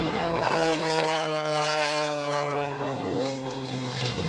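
Extra 300S aerobatic plane's six-cylinder piston engine and propeller droning loudly, the pitch falling steadily.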